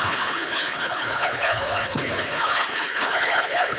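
Studio audience laughing, a spread of many overlapping chuckles and laughs that slowly dies down. A single sharp tap sounds about two seconds in.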